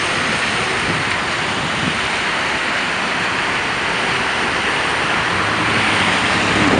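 Steady city street traffic noise, an even rush of engines and tyres; a vehicle grows louder near the end.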